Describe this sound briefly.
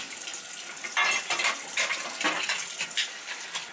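Dishes being washed by hand in a stainless steel sink: crockery, a plastic container and chopsticks clink and knock.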